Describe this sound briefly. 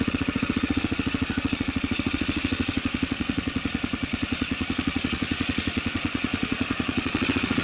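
Kawasaki KLR650 single-cylinder engine, fitted with a 42mm Mikuni flat-slide carburettor, running under way.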